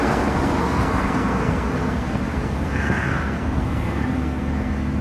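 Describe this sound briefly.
Crows cawing.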